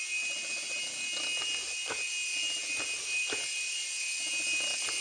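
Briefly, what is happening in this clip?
Phoenix 3-channel mini coaxial RC helicopter flying: its small electric motors and twin rotors make a steady high whine whose pitch wavers slightly with the throttle.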